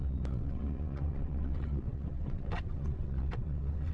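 Car driving slowly, heard from inside the cabin: a loud, steady low rumble of engine and tyres on the road, with a few sharp clicks and knocks.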